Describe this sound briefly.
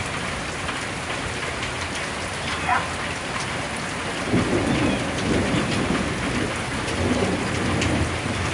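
Heavy rain falling steadily on flooded ground and standing water during a flash flood.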